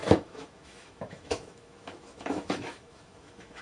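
Smith & Wesson Cutting Horse knife slicing the packing tape along a cardboard box's seam: irregular short scrapes and clicks of blade on tape and cardboard, a sharp one just after the start and a cluster about two and a half seconds in.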